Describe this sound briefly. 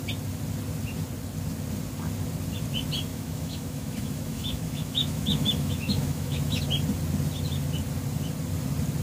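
Newly hatched chicks and ducklings peeping faintly.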